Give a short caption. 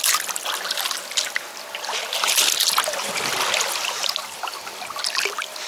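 Kayak being paddled.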